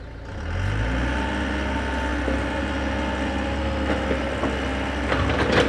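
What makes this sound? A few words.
excavator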